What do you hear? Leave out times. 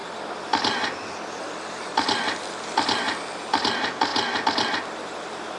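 Electric RC stadium trucks with 13.5-turn brushless motors whining past one after another on a dirt oval.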